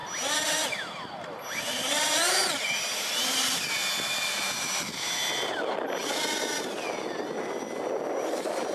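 Twin electric ducted fans of an RC model A-10 jet whining, throttled up and down in several rising-and-falling surges, with a steadier high whine between, as the model taxis on the runway.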